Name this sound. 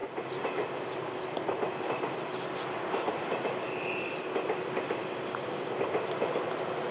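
insects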